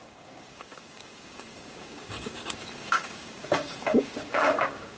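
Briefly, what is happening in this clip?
Hand file faintly rasping on a small plastic model wheel, roughing it up for gluing.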